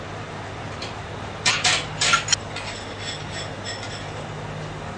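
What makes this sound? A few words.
metal parts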